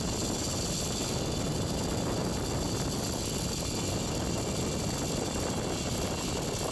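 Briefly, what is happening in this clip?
Zipline trolley pulleys whirring along the steel cable during a fast ride, mixed with a steady rush of wind over the microphone. The sound holds loud and even throughout, with a faint high whine on top.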